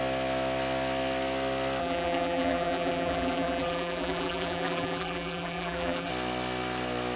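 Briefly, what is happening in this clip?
Flame-power 294cc two-cylinder boxer engine running steadily.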